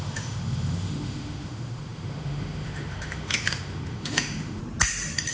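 Zippo lighter's metal case and insert clicking and clinking as the insert is handled and seated back in the case. Several sharp metallic clicks come in the second half, the loudest about five seconds in.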